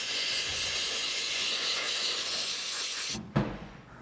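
Aerosol can of white grease spray hissing steadily as it is sprayed to lubricate a sticking tailgate latch mechanism. The spray cuts off suddenly about three seconds in, followed by a short knock.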